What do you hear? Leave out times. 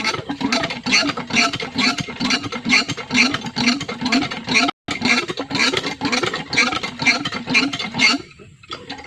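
Small single-cylinder diesel engine of about 12 hp, belted to a farm water pump, running with a fast, steady beat.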